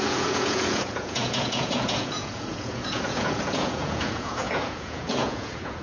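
A moped engine runs for about the first second and cuts off abruptly. Then come the sharp clicks and knocks of a pinball machine in play: a quick cluster of clicks, then single knocks every second or so.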